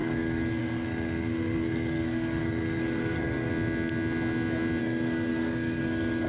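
Cabin noise of a Boeing 737-800 in flight shortly after takeoff: its CFM56-7B turbofans' steady drone, with a constant low hum and a couple of high steady whining tones over a rush of air.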